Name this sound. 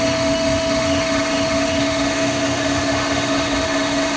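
stand mixer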